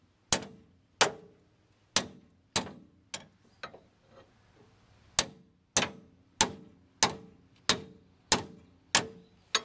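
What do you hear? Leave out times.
Hammer striking a steel pickle fork (tie rod end separator) again and again to drive it into a rusted steering joint and split it apart.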